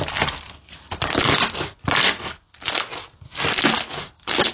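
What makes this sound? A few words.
slime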